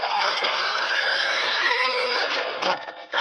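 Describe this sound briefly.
LaTrax Teton electric RC truck driving over dirt, leaves and gravel, heard from a camera riding on it: the motor and gears whine, rising and falling in pitch with the throttle, over loud noise from the chassis and tyres.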